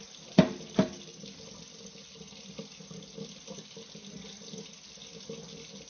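Tap water running steadily into a kitchen sink while a ceramic bowl is washed under it. About half a second in there are two sharp knocks, half a second apart, as the bowl bumps the sink.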